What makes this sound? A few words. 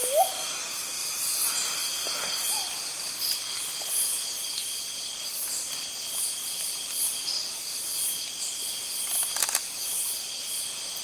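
owl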